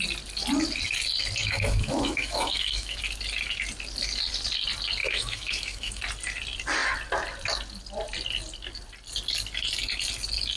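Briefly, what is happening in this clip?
Breadcrumbed chicken pieces shallow-frying in a pan of hot oil, a steady crackling sizzle, with occasional sharp clicks of the fork and utensil against the pan.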